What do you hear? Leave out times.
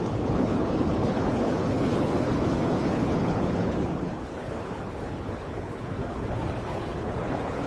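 Waves breaking and churning, with wind buffeting the microphone.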